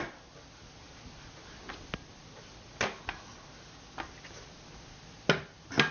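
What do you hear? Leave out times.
Scattered light knocks and taps as a metal rolling pin and other cake-decorating tools are handled on a work mat.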